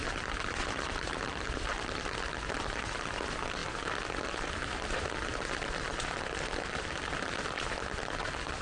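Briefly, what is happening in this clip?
Steady rain, with many close drops striking surfaces.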